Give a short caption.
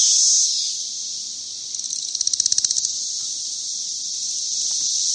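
Cicadas singing.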